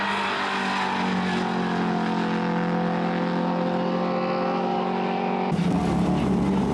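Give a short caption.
Racing car engines at high revs, the engine note rising and falling as the cars accelerate, shift and go past, in a run of short clips that cut off suddenly from one to the next.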